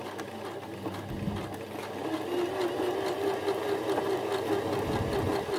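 Janome FD206 sewing machine stitching a blind hem, its needle and motor running steadily, growing louder about two seconds in.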